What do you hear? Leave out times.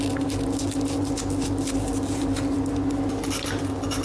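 Wood being worked by rubbing or abrading, a steady scratchy hiss.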